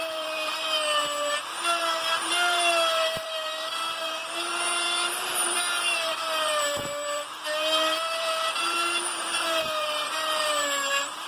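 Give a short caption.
Wonder plunge router with a dovetail bit, running at high speed while surfacing a rough wooden slab. Its motor whine sags and recovers in pitch over and over as the bit bites into the wood.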